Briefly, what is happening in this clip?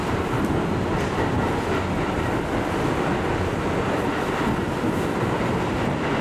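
Interior ride noise of a Bombardier R62A subway car running at speed through the tunnel: a steady rumble of wheels on the rails with scattered clicks. The train passes through a station without slowing.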